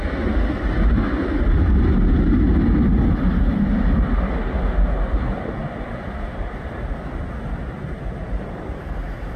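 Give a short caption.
Twin CFM56-7B turbofans of a Boeing 737-900ER at takeoff power: a loud, deep rumble as the jet rolls past.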